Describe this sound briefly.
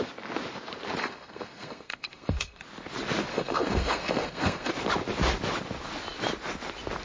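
Rustling of clothing and backpack straps as a heavy framed rucksack is settled on the shoulders and its straps are adjusted and fastened.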